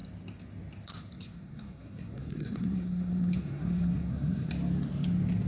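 A person slurping rice vermicelli noodles and chewing, with small clicks. There is a single sharp click about half a second in and a few crackles near the middle. A low steady hum comes in about halfway through.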